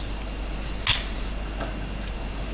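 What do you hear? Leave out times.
Small screwdriver driving a metal screw into a metal model arm joint.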